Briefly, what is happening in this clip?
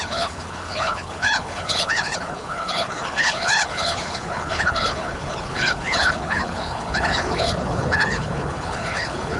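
A large flock of snow geese calling all at once, a dense, unbroken chorus of short overlapping honks.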